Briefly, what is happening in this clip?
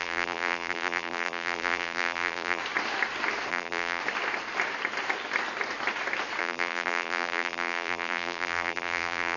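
Audience applauding.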